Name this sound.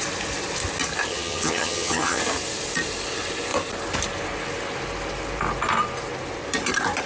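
stir-frying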